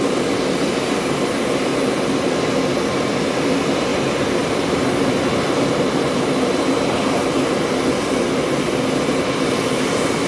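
Steady, even engine drone with no sudden sounds, as vehicles and aircraft run on an airfield apron while a Humvee is eased up a transport plane's cargo ramp.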